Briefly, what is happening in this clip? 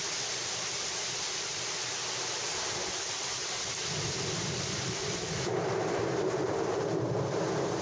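Heavy wind-driven rain pouring steadily.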